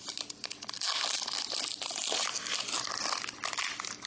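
Pokémon booster pack wrapper crinkling as it is handled in the hands, a dense run of irregular crackles that is loudest about half a second in.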